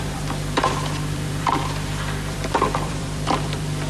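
Tennis ball struck by rackets during a point: a serve at the start, then a rally of sharp pops about a second apart. A steady low hum runs underneath.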